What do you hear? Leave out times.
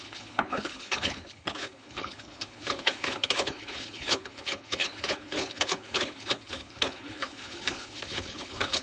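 Steel drain-snake cable scraping as it is pulled back through a rag out of a grease-clogged sink drain line.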